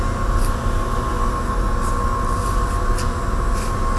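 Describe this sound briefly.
Workshop room tone: a steady electrical hum with a faint constant whine and low rumble, with a few faint ticks scattered through it.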